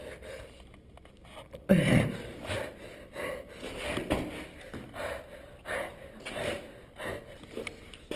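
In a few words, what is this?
cough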